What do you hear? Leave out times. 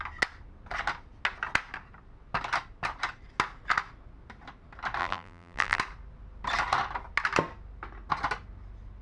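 Hard plastic game tiles and track pieces clacking and clattering as they are handled and set into a plastic board tray, a steady run of sharp clicks.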